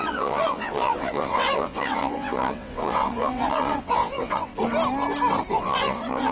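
Chimpanzees grunting and calling: many short, overlapping calls that bend in pitch, with a lower drawn-out call repeating about every second and a half.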